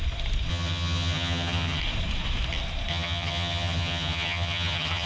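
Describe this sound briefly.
Enduro mountain bike descending a dirt and gravel trail at speed: the tyres rolling and crackling over the surface and the bike rattling with small clicks, with wind buffeting the microphone.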